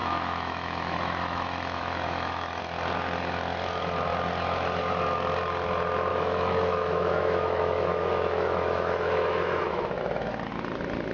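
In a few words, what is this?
leaf blower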